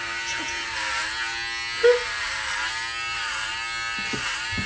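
Electric hair clippers buzzing steadily as they shave through long hair, the pitch sagging now and then as the blades bog down in the hair. A brief louder tone comes about two seconds in.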